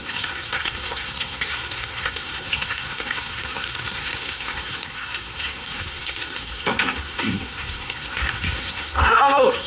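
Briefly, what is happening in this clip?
Chicken tacos shallow-frying in oil in a skillet, a steady sizzle, with a few sharp knocks and clatters.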